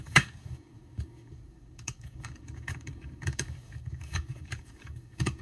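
Batteries being pressed into a small plastic battery compartment: a string of irregular sharp clicks and taps, the loudest about half a second in.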